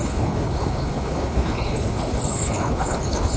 morning winter ambience in the sucholewski forest. lots of bird activity. one particular bird making its rattling call in more or less regular intervals. gentle hight pass filter applied to remove overwhelming boomy noise of the heavy traffic around the forest (sony d50)
Poznań, Poland